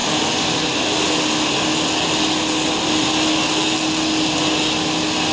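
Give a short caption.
Several engine-driven string trimmers running together at steady high speed, a continuous drone.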